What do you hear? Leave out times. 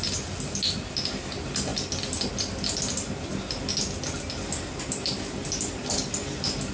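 A pot of water at a rolling boil with green asparagus in it: steady bubbling with many small irregular pops, over a low steady hum.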